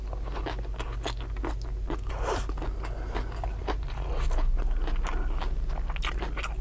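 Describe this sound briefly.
Close-miked chewing and crunching of raw lalapan vegetables such as petai beans, with rice eaten by hand: irregular wet mouth clicks and crisp crunches.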